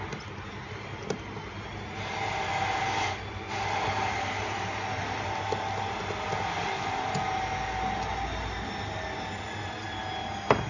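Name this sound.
motor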